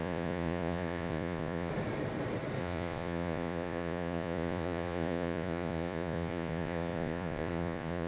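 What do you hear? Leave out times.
Steady engine, propeller and airflow noise inside the cockpit of a Sting S4 light-sport airplane on final approach, running at a constant setting with no change in level.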